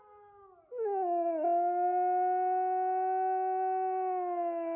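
Husky howling: a quieter howl sliding down in pitch, then, about a second in, a loud long howl held steady that falls slowly in pitch near the end.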